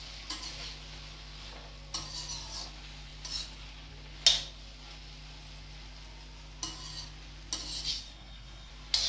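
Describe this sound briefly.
Metal spatula stirring and scraping chopped okra around a steel wok in irregular strokes.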